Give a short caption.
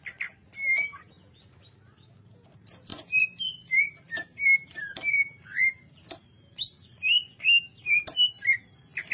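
Caged cucak ijo (green leafbird) singing steadily: a fast, varied run of short whistled notes, chattering trills and sharp clicks, in phrases broken by short pauses.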